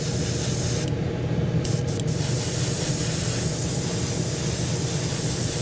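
Airbrush spraying paint onto a small plastic model part: a steady hiss of air over a low hum. The hiss breaks off for a moment about a second in, then resumes.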